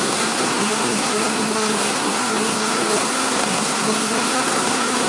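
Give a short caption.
Lawn tractor engine running steadily at an even speed, on its first run after sitting unused for a year.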